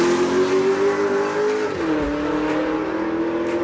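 Car engine accelerating hard down a drag strip: its pitch climbs, drops sharply at a gear change about two seconds in, then climbs again and levels off as the car pulls away.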